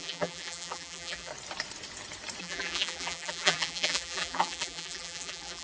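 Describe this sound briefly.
Fish frying in hot oil in a wok: a steady sizzle with frequent sharp crackles and pops.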